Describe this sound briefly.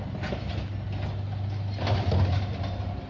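Garbage truck's diesel engine running steadily some way off.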